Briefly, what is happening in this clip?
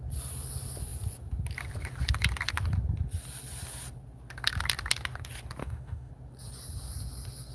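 Aerosol can of cold galvanizing spray paint hissing in a series of short bursts as it is sprayed onto steel anchor bolts, with scratchy crackling between the bursts.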